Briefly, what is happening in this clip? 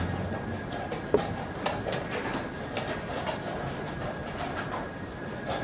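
Sharp, irregular clicks of chess pieces being set down and a chess clock being pressed in a fast blitz endgame, over steady hall ambience with a faint constant high whine.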